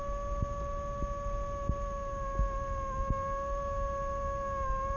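Old loudspeaker driven by a function generator, sounding a steady pitched tone of roughly 560 to 570 Hz. The pitch dips slightly about three seconds in and again near the end as the frequency knob is nudged. A few faint clicks sound over the tone.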